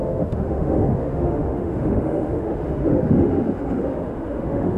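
Distant rumble of a pair of RAF Panavia Tornado GR4 jets passing overhead, their RB199 turbofan engines heard as a steady low roar that swells slightly.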